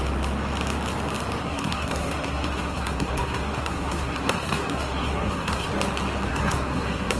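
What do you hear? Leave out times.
Stick (shielded metal arc) welding rod burning in a steady vertical weld bead: a continuous dense crackle and sizzle of the arc, over a low steady hum.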